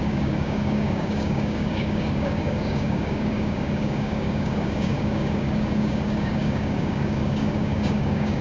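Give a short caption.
Cummins ISL9 diesel engine of a 2012 NABI 40-SFW transit bus running at a steady speed.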